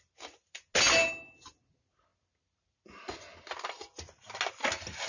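A single sharp metal clang with a short ringing tail about half a second in, as the blue-flame paraffin heater's snuffer is tripped. From about two and a half seconds in, a busier run of lighter metallic rattling and knocking as the heater's parts are handled.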